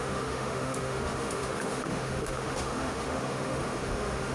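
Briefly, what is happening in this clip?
Industrial sewing machine running with a steady motor hum.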